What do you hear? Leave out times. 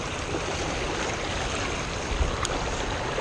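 Creek water rushing steadily over a shallow riffle, with a few low thumps.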